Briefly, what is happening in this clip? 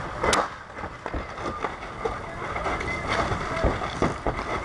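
Roof shingle tear-off: irregular knocking, scraping and clatter of prying tools and old shingles being ripped up.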